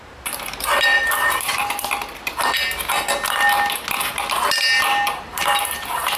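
Stainless steel bowl clattering and ringing on a tile floor as a cat paws and pushes it, starting about half a second in and going on in repeated clanks.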